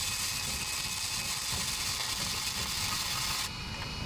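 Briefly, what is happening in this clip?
Flux-core wire-feed arc from a Titanium MIG welder crackling and sizzling steadily as beads are laid.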